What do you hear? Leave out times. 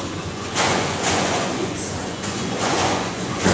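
Bowling alley lane noise.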